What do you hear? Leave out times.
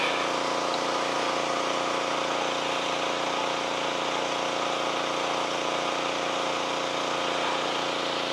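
Steady drone of an engine running at a constant pitch.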